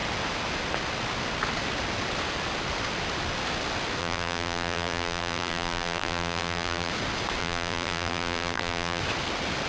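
A steady hiss with about six short, sharp ticks scattered through it at irregular intervals; the loudest tick comes near the end.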